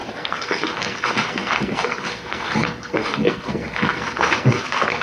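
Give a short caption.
French bulldog licking soft food off a silicone lick mat: a quick, irregular run of wet licking and smacking clicks.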